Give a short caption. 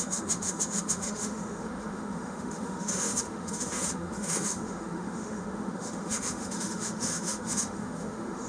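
120-grit emery cloth rubbed in quick, repeated strokes over the gasket face of a Chinese diesel heater's heat exchanger casting, scrubbing off leftover gasket material, over a steady background hum.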